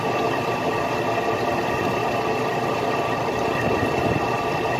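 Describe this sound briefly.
A fishing boat's engine running steadily, an even hum with a few constant tones and no change in speed.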